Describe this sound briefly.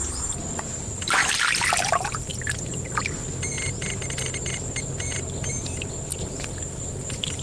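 Pond water splashing and sloshing as squid are washed by hand.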